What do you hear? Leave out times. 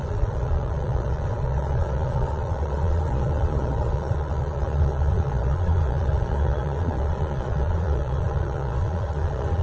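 Steady low background rumble, even throughout.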